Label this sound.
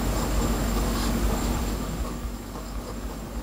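pen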